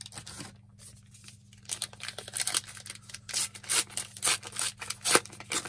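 Trading card pack wrapper being torn and crinkled, with cards rubbing and rustling as they are handled. A few light clicks at first, then dense rustling from about one and a half seconds in.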